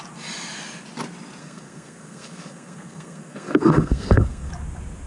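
A thin stream of old engine oil trickling from a tractor's sump into a metal bucket, with a short cluster of dull thumps about three and a half seconds in.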